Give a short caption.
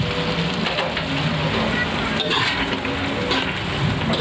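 Meat and tomato sauce sizzling and bubbling in a hot metal wok, a steady crackling hiss, with scattered clicks and scrapes of a spatula in the pan and a low hum that comes and goes.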